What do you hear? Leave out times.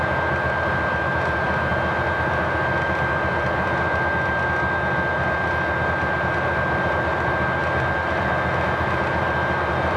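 Volvo B9TL double-decker bus's six-cylinder diesel running hard at steady motorway speed, heard inside the passenger saloon, together with road noise and a steady high whine.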